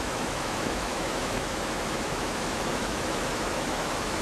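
Steady, even rushing noise at a constant level, with no distinct events.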